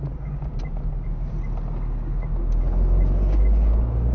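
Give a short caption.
Car engine and road rumble heard from inside the cabin.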